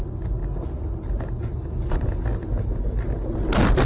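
A car's road and engine rumble heard from inside the cabin through a dashcam, driving over a snowy, icy street, with scattered knocks and rattles. Near the end the car veers toward the roadside snow and a louder burst of crunching noise comes in.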